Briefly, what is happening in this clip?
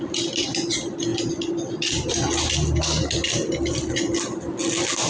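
Florist's scissors snipping flower stems, a scattering of short sharp snips.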